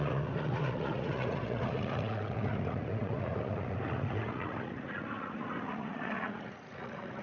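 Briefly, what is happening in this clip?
Hawker Hurricane Mk IIa's Rolls-Royce Merlin V12 engine running hard through a flying display, its pitch rising and falling as the fighter banks and passes.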